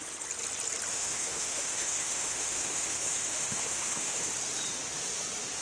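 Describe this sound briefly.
A bird sings two quick phrases of rapidly repeated high notes.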